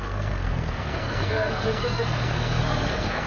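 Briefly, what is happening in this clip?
Street traffic: car engines running as vehicles pass close by, over a steady outdoor hum, with scattered voices of people nearby.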